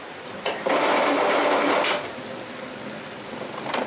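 Epson Stylus S22 inkjet printer running its power-on initialisation: the print carriage mechanism runs for a little over a second, with a click just before and another near the end.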